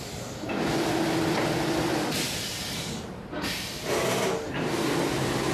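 Plastic packaging-film production machinery running: a steady low hum with hiss, swelling louder for a moment about four seconds in.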